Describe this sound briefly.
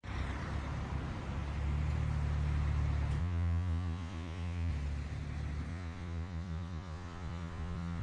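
Road traffic.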